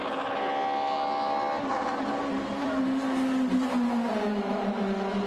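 Racing car's engine running at high revs as it climbs the hill, its note dropping about four seconds in.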